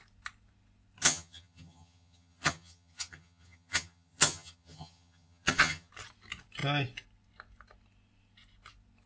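DDR memory modules and the plastic latches of the motherboard's DIMM slots clicking as the sticks are pushed in and pulled out repeatedly to reseat them: a series of irregular sharp clicks. A short low hum, likely a voice, comes about three-quarters of the way through.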